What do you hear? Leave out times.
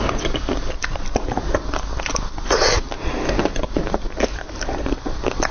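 Close-miked chewing of crunchy chocolate-coated snack cubes: a dense, irregular run of small crunches and crackles as the shells break between the teeth.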